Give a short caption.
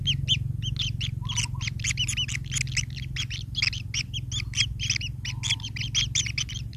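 Kingfisher nestlings in an earth burrow, chirping rapidly and without a break in high, dense calls.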